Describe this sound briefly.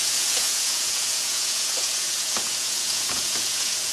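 Lamb chops and steaks searing in hot skillets, a steady sizzle, with a few light clicks and knocks as the chops are turned in the pan.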